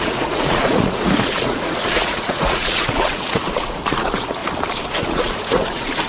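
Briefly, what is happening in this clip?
Shallow, fast creek water rushing and splashing close by, with repeated short splashes.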